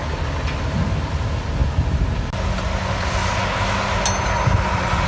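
Heavy diesel construction machinery running steadily with a low engine drone. A brief break comes about two seconds in, after which a steady low hum joins, and a single short click sounds near the end.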